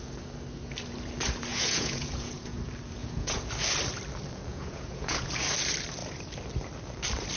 Sound effects > Natural elements and explosions
WATRSplsh-Samsung Galaxy Smartphone, CU Water, Jump In, Splash Nicholas Judy TDC
A jump in water splash.